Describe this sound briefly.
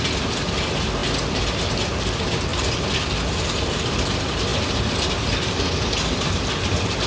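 Steady spring rain falling, a dense, even stream of small drop ticks on hard surfaces.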